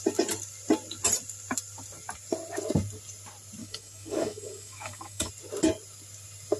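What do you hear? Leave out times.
Cookware clattering on a gas stove: a wok and an enamel pot are knocked and set down in scattered clinks and clanks.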